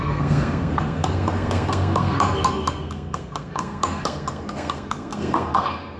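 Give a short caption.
A metal utensil knocking and clinking against a cooking pot.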